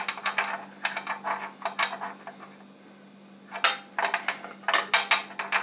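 Metal hand tools worked on a small engine: two bursts of rapid metallic clicking and rattling, the second starting about three and a half seconds in.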